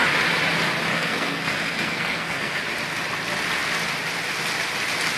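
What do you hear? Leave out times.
Heavy rain falling steadily on a flooded street and pooled water, an even hiss.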